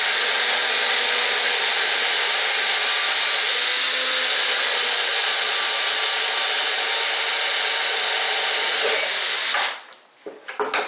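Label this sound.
power drill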